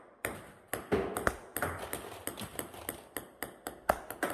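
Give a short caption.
Table tennis ball being struck with a racket and bouncing on the table: sharp hollow clicks in irregular runs with short pauses, each ringing briefly in the room.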